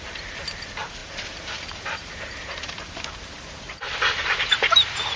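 A Wirehaired Pointing Griffon panting in quick short breaths, faint at first and then loud and close for the last two seconds.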